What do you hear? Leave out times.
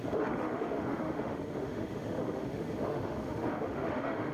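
Motorcycle ride at a steady pace: the engine running under a steady rush of wind buffeting the microphone.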